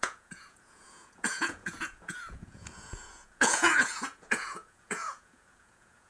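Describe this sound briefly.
A man coughing hard in repeated fits after inhaling a large dab hit of concentrate vapour.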